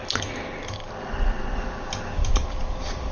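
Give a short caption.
Computer mouse clicking: about a dozen single clicks spread apart, over a faint steady hum and a few low rumbles.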